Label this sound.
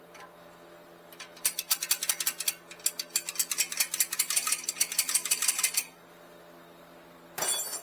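impact wrench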